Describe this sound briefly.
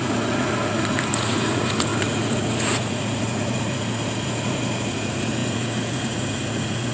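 A steady low mechanical hum.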